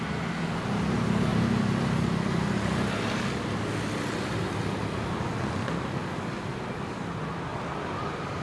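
Steady city street traffic, with a vehicle engine swelling louder as it passes close a second or two in. Near the end a short high beep sounds briefly.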